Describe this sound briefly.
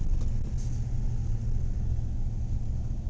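Car driving slowly through deep snow, heard from inside the cabin: a loud, steady low rumble of engine and tyres.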